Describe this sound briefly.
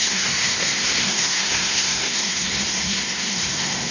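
Bison burger patties frying on the hot flat-top plate of an electric griddle, a steady even sizzle.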